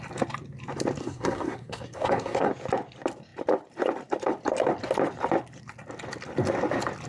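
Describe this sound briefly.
Dog eating boiled rice and egg from a bowl: quick runs of wet chewing and smacking, broken by short pauses.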